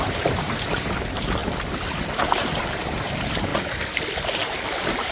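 Sea waves washing and splashing, with wind buffeting the microphone in a steady low rumble.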